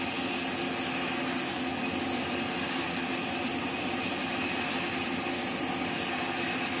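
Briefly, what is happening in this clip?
Horizontal band sawmill cutting lengthwise through a neem log: the blade and its drive run in a steady drone with several held tones, under the hiss of the blade in the wood.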